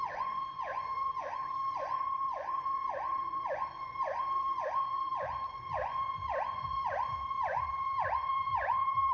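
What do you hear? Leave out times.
Fire truck sirens: a loud, rapidly pulsing siren throughout.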